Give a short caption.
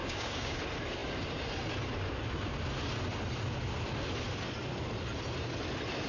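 Intermodal freight train rolling past: a steady rumble of the cars with repeated clicking of wheels over rail joints.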